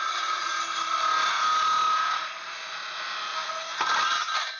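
Circular saw running and cutting across a 1x4 board with the blade set to a 45-degree bevel; the motor spins down near the end.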